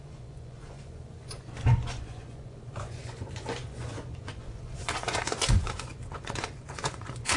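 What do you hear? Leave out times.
Salt being added by hand to a stockpot of beef and mushrooms.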